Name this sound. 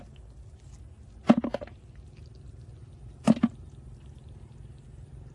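snails in bucket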